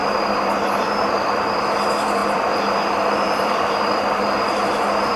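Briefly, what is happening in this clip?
Steady night chorus of insects: an unbroken high trill with a fainter band that comes and goes, over a constant low hum.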